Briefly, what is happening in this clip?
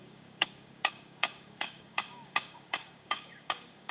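Hammer driving a thin stake into the ground.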